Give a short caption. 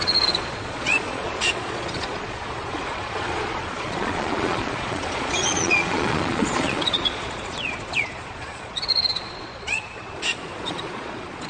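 Dolphin whistles and clicks recorded underwater.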